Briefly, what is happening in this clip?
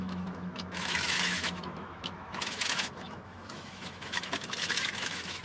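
Rustling and crinkling of takeout food packaging being handled, in three or four bursts with a few light clicks.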